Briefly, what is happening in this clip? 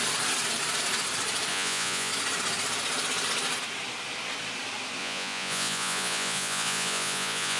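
Pneumatic wrench running in long stretches with a steady hiss of exhaust air while tightening the mounting bolts of an excavator final drive.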